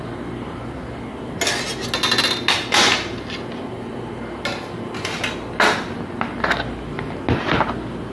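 Irregular clatter of short clicks, knocks and clinks, starting about one and a half seconds in and coming in scattered clusters, the loudest knock about three seconds in.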